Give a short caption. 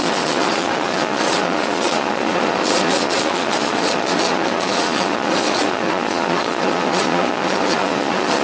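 Paper towel rubbing and wiping over a pocket knife's handle scales in a run of quick strokes, over a steady background hum.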